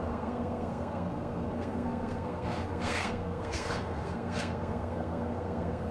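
A steady low hum, with a few short scuffing and rustling noises about halfway through as tools and feet are moved around on a tiled floor.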